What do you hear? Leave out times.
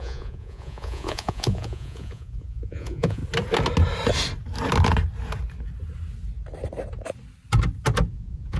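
Handling noise: scattered small clicks, scrapes and knocks over a low steady hum.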